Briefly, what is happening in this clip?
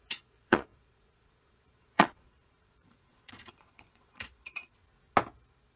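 Glass and crockery clinking and knocking on a kitchen counter as bowls and a clip-top glass jar are set down and handled.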